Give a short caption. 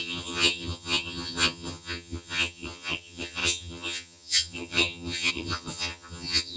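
Close-miked chewing and biting of spicy braised abalone and rice.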